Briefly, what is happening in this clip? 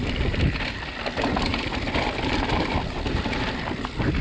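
Mountain bike descending a rocky, gravelly trail: tyres crunching over stones and the bike rattling over bumps, with wind rumbling on the camera microphone.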